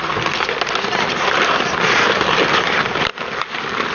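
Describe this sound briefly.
Outdoor ice hockey in play: skate blades scraping the ice and sticks clacking, under the shouts and voices of players and onlookers.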